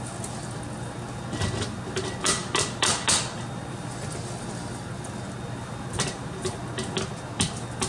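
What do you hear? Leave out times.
Irregular clinks and taps of a kitchen utensil knocking against a stainless steel bowl, a plastic canning funnel and a glass canning jar as pork chunks are loaded into the jar, coming in quick runs of several knocks, some ringing briefly.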